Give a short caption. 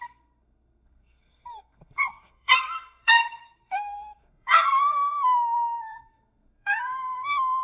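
Dogs howling.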